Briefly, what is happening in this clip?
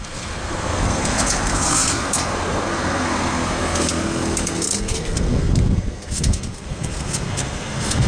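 Stainless steel banding strap and its buckle clinking and rattling as they are handled and wrapped around a post, with cars passing in the background.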